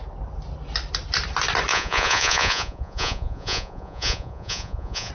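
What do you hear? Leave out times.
Aerosol can of spray gasket sealant spraying in short spurts.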